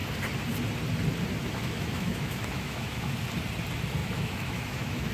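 Thunder rolling as a long, low rumble under the steady hiss of rain falling.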